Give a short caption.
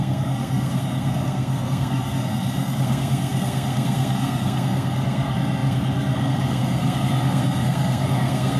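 Claas Lexion 670 combine harvester running under load while cutting barley: a steady, heavy engine and machinery drone that grows gradually louder as the machine comes closer.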